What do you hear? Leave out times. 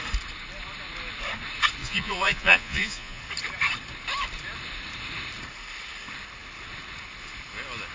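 Wind buffeting the microphone and water rushing and splashing around a Hobie sailing catamaran under way, with scattered sharp slaps and knocks.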